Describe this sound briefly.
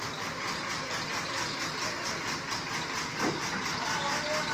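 Backhoe loader's diesel engine running steadily as the machine moves through flood water, with people's voices around it.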